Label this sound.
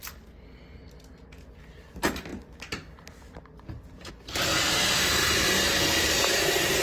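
cordless drill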